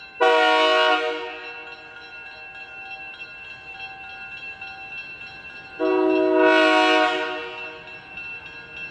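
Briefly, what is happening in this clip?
An ALCO diesel locomotive horn sounds the grade-crossing signal, two long blasts, a short one and a final longer one, as the excursion train approaches a road crossing. A steady ringing runs underneath, and the train rumbles past after the horn stops.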